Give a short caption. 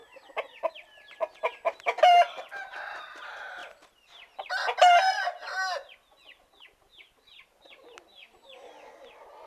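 Chickens: roosters crowing several times, with clucking and short rapid calls between the crows.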